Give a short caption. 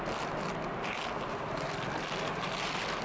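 Rustling of a lightweight kota-style saree with zari weaving as it is unfolded and spread out by hand.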